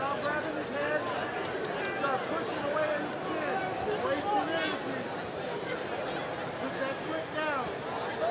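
Crowd of ringside spectators shouting and calling out, several voices overlapping at once, at a steady level.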